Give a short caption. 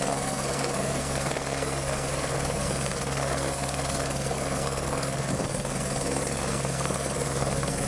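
Light helicopter hovering close overhead with a concrete bucket slung beneath it on a long line. Its rotor makes a steady thrum, with a thin high whine above it.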